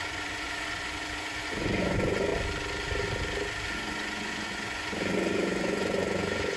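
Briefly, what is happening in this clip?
Small metal lathe running with a steady motor whine while a cutting tool turns mild steel round bar. The rougher cutting noise grows louder and fades away again several times as the tool is fed in.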